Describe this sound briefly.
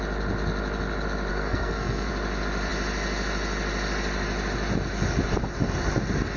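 A vehicle engine idling steadily close by.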